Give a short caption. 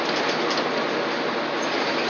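Inside a city transit bus driving at road speed: steady engine and drivetrain drone with tyre and road noise, and scattered light rattles of the bus's fittings.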